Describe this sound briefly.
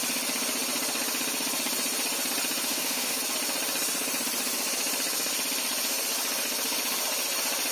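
MK5 pneumatic rock drill rig drilling into rock, a steady dense hammering with air hiss.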